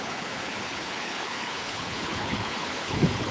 Bakio (basque country)
is the first Sunday in November and its a sunny day. People and puppies surfing and walking along the beach.
Biscay, Spain